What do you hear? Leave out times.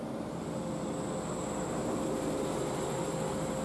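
Diesel engines of loaded trucks, a Hino 500 and a Fuso light truck, pulling slowly up a steep climb under load.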